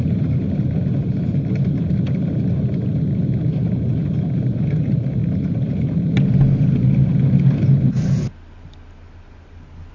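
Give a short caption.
Rushing floodwater and heavy rain in a flooded street, a steady loud rumbling noise, cut off abruptly for an instant several times.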